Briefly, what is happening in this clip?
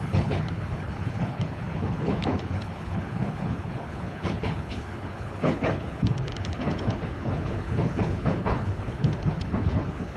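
Enshu Railway electric commuter train running, heard from the front of the cab: a steady low hum from the running gear.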